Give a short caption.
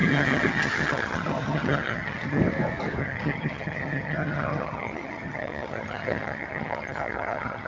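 A horse cantering in a sand arena, its hoofbeats on the soft footing, with voices talking in the background.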